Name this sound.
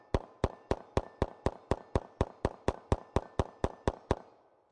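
pistol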